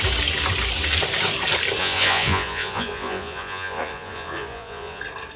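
Kitchen tap running hot water onto a plastic disc in a sink as it is rinsed and rubbed by hand, washing off leftover glue from dyeing. The flow cuts off about two and a half seconds in, leaving only faint drips and small splashes.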